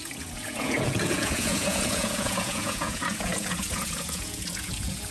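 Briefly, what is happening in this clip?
Old coolant pouring out of a Toyota Land Cruiser FJ45's radiator through the disconnected bottom hose outlet and splashing onto the ground.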